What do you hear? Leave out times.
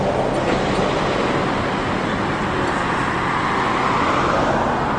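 Road traffic passing a roadside: two vehicles go by close.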